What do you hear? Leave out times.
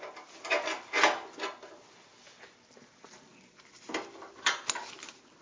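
Scattered light clicks, taps and scrapes of small toy parts being handled as a rubber-tyred wheel and its metal hubcap are pushed onto the axle of a restored Tonka toy crane.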